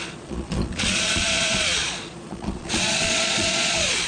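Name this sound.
electric screwdriver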